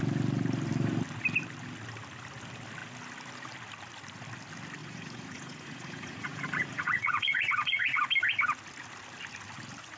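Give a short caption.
Yellow-vented bulbul (trucukan) calling in short bursts of bright chirps.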